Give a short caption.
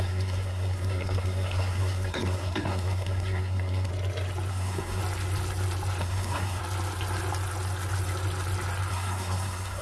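Chicken pieces sizzling in a soy-sauce gravy in a nonstick frying pan while being stirred with a wooden spatula, which now and then gives a sharp click against the pan.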